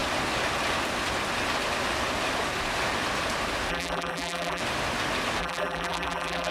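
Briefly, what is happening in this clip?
Steady rain falling on a corrugated tin roof, with water streaming off the roof's edge: an even, unbroken hiss.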